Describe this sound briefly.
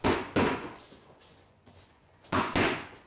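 Boxing gloves punching leather focus mitts: about twenty sharp smacks, mostly in pairs with some quick runs of three or four, each ringing briefly in the hall.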